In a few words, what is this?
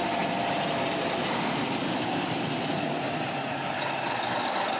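truck engine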